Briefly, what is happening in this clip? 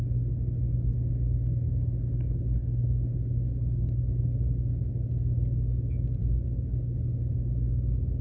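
Steady low hum and rumble that stays unchanged throughout, with no distinct events.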